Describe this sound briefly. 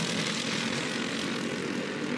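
A pack of oval racing go-karts running together, their small engines making a continuous layered drone with slight rises and falls in pitch.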